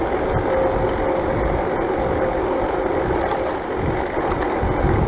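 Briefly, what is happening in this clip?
Riding noise from an electric-assist bicycle on a quiet street: tyres on tarmac and wind rumbling on the handlebar camera's microphone.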